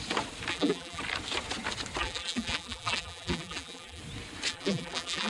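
Irregular taps, knocks and scuffs from people handling a wooden cupola and a lifting strap on the roof deck, with a few sharper clicks near the end.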